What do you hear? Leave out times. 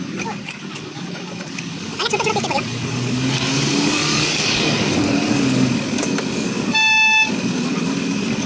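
Busy market background with traffic noise and distant voices.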